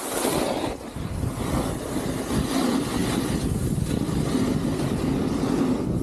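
Snowboard sliding and scraping over groomed snow, with wind rumbling on the microphone as the rider gets moving. The noise builds about a second in, then holds steady.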